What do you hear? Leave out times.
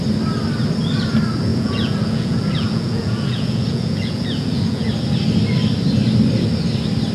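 Outdoor ambience: a steady high insect drone under a low murmur of distant voices.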